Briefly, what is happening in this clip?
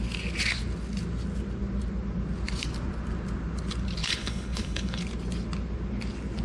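Plastic protective wrap crinkling and crackling as it is peeled off a new wristwatch.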